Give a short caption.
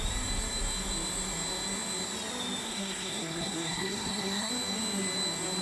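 Nano Hercules RC toy helicopter's electric motor and rotors whining steadily at a high pitch.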